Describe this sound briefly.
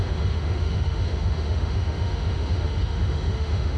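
Norfolk Southern diesel locomotives idling, a steady low rumble.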